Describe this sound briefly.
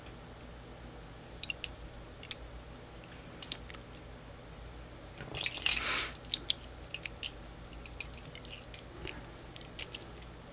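Small metal clicks and scrapes of a thin pick tool working at a small pin-tumbler lock cylinder, probing for its retainer pin.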